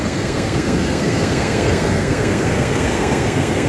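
Fast mountain stream rushing over rocks and through rapids: a loud, steady rush of water, heaviest in the low range.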